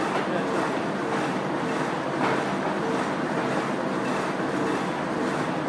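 Horizontal packaging machine and its chain-driven infeed conveyor running steadily, a continuous mechanical clatter with a faint recurring hum and a few light clicks, as cups of play dough are carried into the wrapping section.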